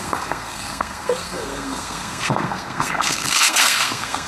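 Firework going off: a few sharp pops and cracks, then a hissing spray of sparks about three seconds in.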